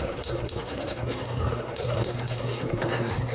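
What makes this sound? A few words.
mallet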